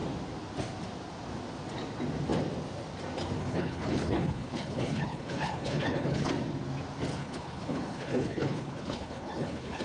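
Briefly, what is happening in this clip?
A stone train's bogie aggregate hopper wagons rolling slowly past. The wheels click and knock again and again over rail joints above a steady rumble.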